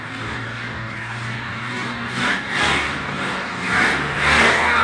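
Monster truck engine running and revving in several louder surges as the truck climbs onto a car. A high whistle-like tone falls in pitch near the end.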